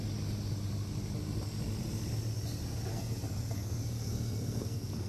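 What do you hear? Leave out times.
A fishing boat's engine runs steadily under way, heard from on board as a deep, even drone.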